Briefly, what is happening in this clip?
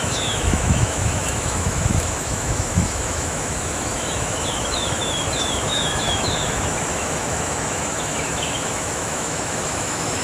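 Field ambience: a steady high insect drone.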